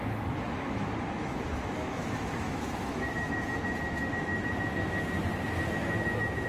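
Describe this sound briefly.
Alstom Citadis X05 light rail tram standing at a stop, with a steady low rumble from its on-board equipment inside the cabin.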